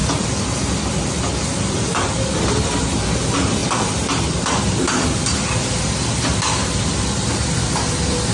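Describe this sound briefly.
A slotted metal spoon stirring chopped onions and tomatoes as they fry in a pan, the food sizzling steadily, with about half a dozen sharp knocks of the spoon against the pan.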